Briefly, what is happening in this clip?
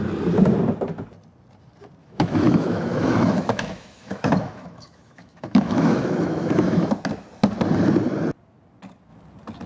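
Skateboard rolling back and forth on a plywood quarter-pipe ramp.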